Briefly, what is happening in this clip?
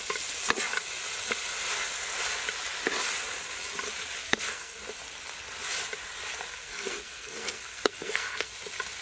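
Snake meat and leafy greens sizzling in a hot wok while a wooden spatula stirs them, with many sharp clicks and scrapes of the spatula against the pan.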